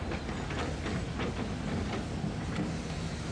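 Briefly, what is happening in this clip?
Diesel engine of heavy tracked earthmoving machinery running steadily under work, with clanks now and then.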